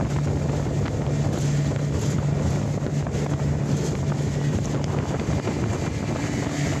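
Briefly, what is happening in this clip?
A 1991 Johnson 20 hp two-stroke tiller outboard running steadily at full speed, pushing a 14-foot aluminum boat. Its even drone sits under wind buffeting the microphone and water rushing past the hull.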